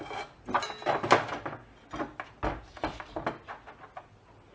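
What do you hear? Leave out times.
Handling noise: irregular small knocks, clicks and rubs as fingers move the red silicone wires and the small ceramic ozone-plate connector on the table.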